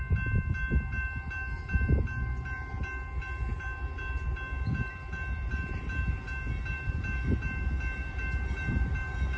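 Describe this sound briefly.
Two GE diesel locomotives running light, a BNSF AC4400CW leading an ES44AC, approaching: a low engine and rail rumble that grows steadily louder.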